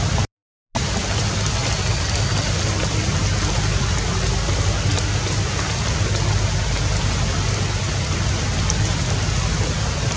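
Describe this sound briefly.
Steady outdoor hiss of background noise.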